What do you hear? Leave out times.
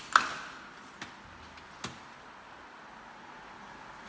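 Kitchen cabinet door and dishwasher door being opened and shut: a few knocks and latch clicks.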